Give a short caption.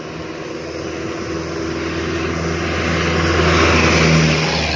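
Motor vehicles passing close on a road, one after another.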